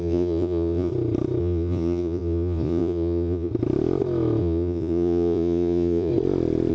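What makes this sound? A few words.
pit bike engine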